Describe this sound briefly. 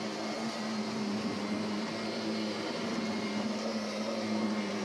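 Upright vacuum cleaner running steadily as it is pushed over carpet.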